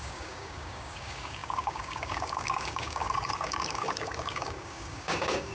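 Tea poured from a Moroccan teapot into a glass, a trickling splash lasting about three seconds, followed near the end by one sharp clink of glass.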